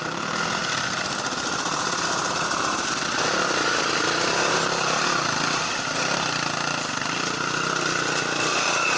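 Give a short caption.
Dirt bike engine heard from on the bike.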